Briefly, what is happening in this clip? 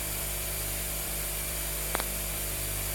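Steady electrical mains hum with a faint buzz and hiss on an audio feed carrying no program. The low hum steps louder and softer several times, and there are a few faint clicks.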